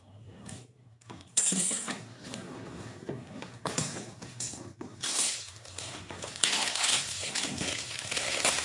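Plastic shrink-wrap on a cardboard box being torn open and peeled away, crinkling and crackling. It starts suddenly about one and a half seconds in and goes on as irregular rustling.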